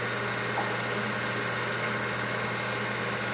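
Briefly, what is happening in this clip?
Home-movie film projector running, a steady motor hum and whirr that holds unchanged throughout.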